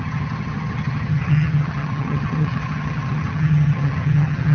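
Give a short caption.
Diesel engine of a Mercedes-Benz Atego fire engine idling steadily.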